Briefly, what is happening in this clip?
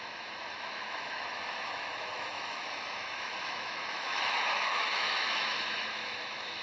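Road traffic on a wet street: tyres hissing as cars pass.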